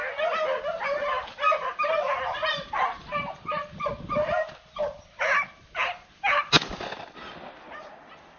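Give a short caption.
A pack of rabbit beagles baying steadily in chorus, the many overlapping short calls of hounds running a rabbit's trail.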